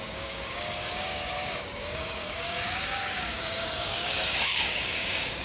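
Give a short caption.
XJB-145 micro FPV quadcopter's motors whining from a distance, the pitch wavering up and down with throttle, over a steady hiss.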